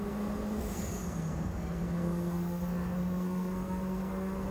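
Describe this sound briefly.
Turbocharged NB Mazda Miata's built 1.8-litre BP four-cylinder (Garrett GTX2867R turbo), heard from inside the cabin.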